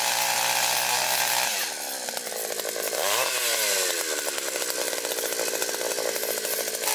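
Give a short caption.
Takyo TK-3P earth auger's two-stroke, single-cylinder engine running hard as the auger bores into hard, root-filled soil.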